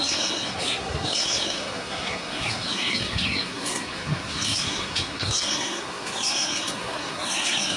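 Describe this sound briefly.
Budgerigars chirping.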